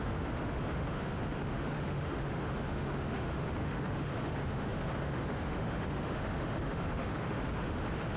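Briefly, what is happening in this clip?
Drone propellers and motors running in steady flight: a loud, even buzz with a low hum underneath that does not change.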